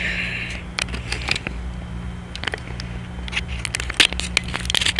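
Scattered light clicks and scrapes that bunch into a quick flurry of sharp ticks about four seconds in, over a steady low hum, with a soft hiss in the first second.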